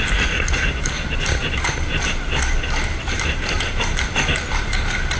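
A carriage horse's hooves clip-clopping at a walk on cobblestones, irregular sharp clicks over a steady low rumble.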